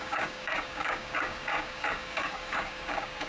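3D-printed plastic threaded pen-holder parts being screwed together by hand, the printed threads giving a short scraping click about three times a second, fading out near the end.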